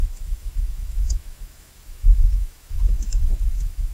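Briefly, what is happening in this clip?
Typing on a computer keyboard.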